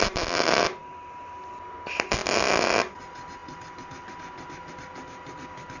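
Two short bursts of MIG tack welding, each a crackle of under a second, about two seconds apart. Then a brass wire brush scrubs the fresh welds with a quieter, rhythmic scratching.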